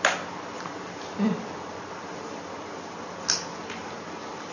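Two sharp clicks about three seconds apart, with a short low grunt between them, as monkeys handle and eat grapes and banana from plates.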